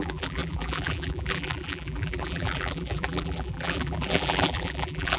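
Plastic zip-top bag crinkling and rustling in the hands as old, stiff slime is worked out of it, with irregular small crackles.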